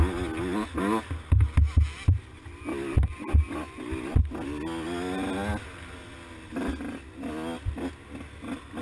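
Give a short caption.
Two-stroke KTM 85 SX dirt bike engine with a big bore kit, revving up and down in pitch as it rides a rough grassy trail.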